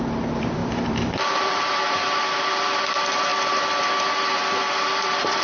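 A screwdriver driving screws back into a laptop's plastic bottom cover: a few light clicks over a steady faint hum that starts about a second in.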